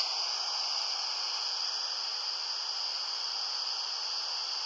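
Steady static hiss from a Kenwood TH-D72 handheld FM receiver tuned to the ISS downlink on 145.800 MHz, with no voice on the channel. It sets in just as the astronaut's transmission breaks off and stops abruptly just before the end.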